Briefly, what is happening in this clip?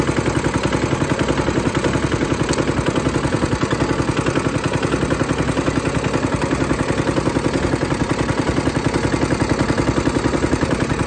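Small boat engine running steadily at trolling speed, a fast even beat with no change in pitch or level.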